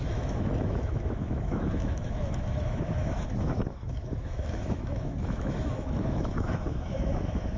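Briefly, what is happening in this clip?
Wind buffeting the microphone of a BMX racer's GoPro at race speed: a steady, loud low rumble.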